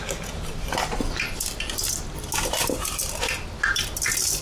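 Scattered metallic clicks and clinks of utensils against a steel plow-disc pan, over the steady sizzle of fish frying in hot oil.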